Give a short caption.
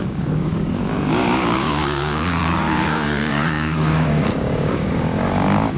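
Motocross dirt bikes racing on the track, their engines revving hard, with the pitch climbing and dropping over and over.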